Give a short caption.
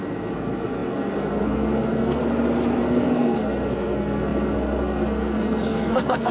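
Ram pickup truck heard from inside the cab as it pulls away on a test drive.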